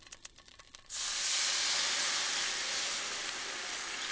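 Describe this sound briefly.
Chopsticks clicking and tapping in a frying pan as cubes of food are set out.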